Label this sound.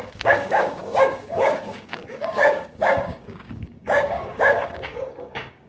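dog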